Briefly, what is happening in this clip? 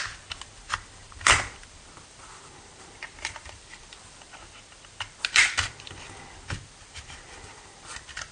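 Plastic housing of a Siemens A40 mobile phone being pried open with a plastic opening pick.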